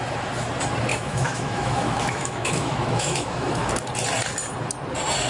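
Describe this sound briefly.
Rustling and scraping handling noise with many scattered clicks, over a steady low hum.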